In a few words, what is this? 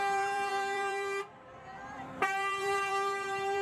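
car horn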